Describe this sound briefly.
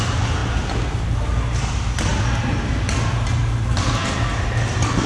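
Badminton hall ambience: scattered sharp racket-on-shuttlecock hits and knocks from games in play.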